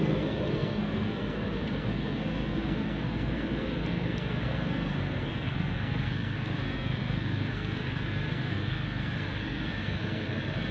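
Steady low background rumble with a faint, slowly wandering hum.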